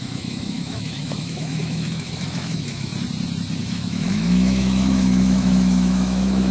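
Boat's outboard motor running steadily, then revving up about four seconds in and holding the higher speed.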